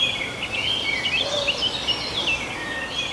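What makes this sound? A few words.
songbird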